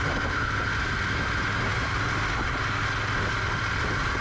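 Motorcycle cruising at about 50 km/h: a steady engine and road drone with wind noise and a steady high whine.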